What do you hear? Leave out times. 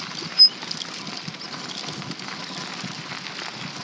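A bicycle being ridden over pavement: steady rattling and clicking of the bike and tyres.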